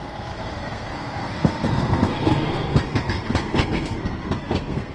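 Tram running past close by, its wheels clacking on the track in a quick, uneven run of clicks over a steady rumble. The clicks are loudest about one and a half to four and a half seconds in and fade near the end.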